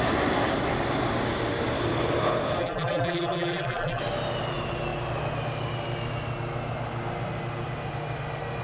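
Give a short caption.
PD-14 turbofan engines of an MS-21-310 airliner on a low gear-down pass, a continuous jet rumble with a high whine.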